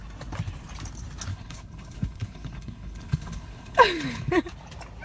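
A Yorkshire terrier scrambling about, its nails clicking and tapping irregularly on hard car-interior surfaces. About three and a half seconds in it gives a loud whining cry, under a second long, that falls steadily in pitch.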